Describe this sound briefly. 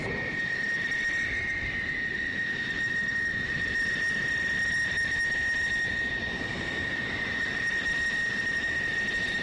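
F-16 fighter jets' turbofan engines running while taxiing: a steady roar with a high whine that slowly falls in pitch.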